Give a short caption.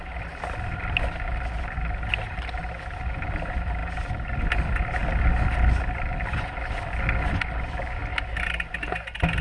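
Fat-tyre mountain bike rolling along a dirt forest trail: a steady low rumble of tyres on the ground with a constant hum above it and frequent small knocks from roots and rocks.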